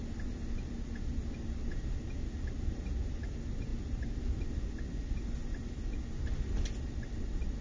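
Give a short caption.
Car cabin noise: a steady low engine and road rumble.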